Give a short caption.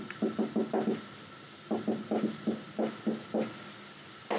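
Dry-erase marker tapping and scraping on a whiteboard while words are handwritten: a quick series of short knocks in runs, with brief pauses between words.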